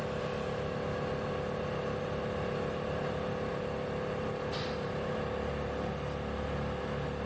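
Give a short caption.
Large engine of tree-service equipment running steadily at constant speed.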